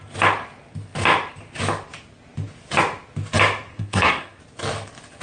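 Chef's knife cutting through a peeled onion and striking a wooden cutting board, about nine separate cuts at an uneven pace of roughly one or two a second.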